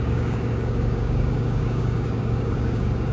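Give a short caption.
Inside the cabin of a 2018 NovaBus LFS CNG transit bus: its Cummins L9N natural-gas engine idling with a steady low hum and a faint regular pulsing.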